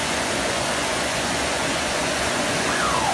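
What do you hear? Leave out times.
Heavy tropical downpour drumming steadily on corrugated metal roofs and leaves, a dense even hiss of rain. A few short falling whistles sound over it now and then.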